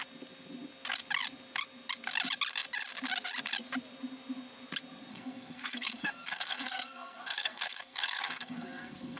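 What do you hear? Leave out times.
Irregular bursts of rustling and crinkling from small plastic component bags and paper packaging being handled, over a faint steady hum.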